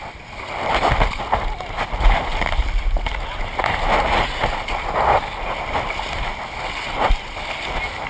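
Water splashing and sloshing as legs wade through a shallow stream, with a few sharper splashes, the loudest about three and a half seconds in and again near the end.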